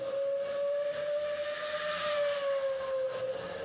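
A steady, steam-like whistle on one held note, rising slightly and dipping a little near the end, with a hiss that swells in the middle and eases off.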